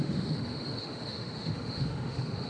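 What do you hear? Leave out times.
Thunder from a nearby thunderstorm.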